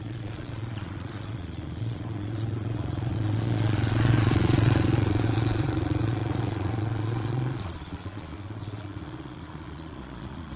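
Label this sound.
engine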